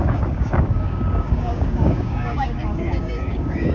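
Wind buffeting the microphone with a low rumble, under the indistinct voices of people talking nearby.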